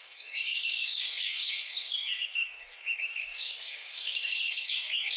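A chorus of songbirds singing over one another: many quick chirps, trills and short downward-sliding whistles, over a faint background hiss, fading out at the end.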